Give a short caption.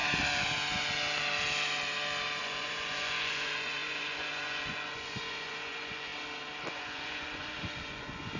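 Radio-controlled model airplane's small engine running steadily as it taxis.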